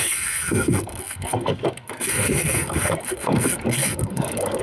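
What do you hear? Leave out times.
Fishing reel under the pull of a big yellowfin tuna.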